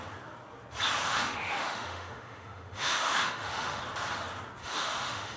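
A man breathing out hard with each rep of a band-loaded Smith-machine bench press: three long, strained breaths about two seconds apart.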